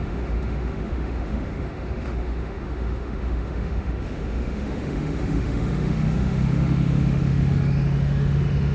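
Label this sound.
truck engine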